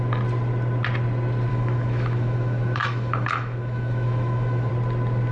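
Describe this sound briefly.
Chef's knife cutting raw pork tenderloin on a plastic cutting board: scattered sharp taps and clicks of the blade on the board.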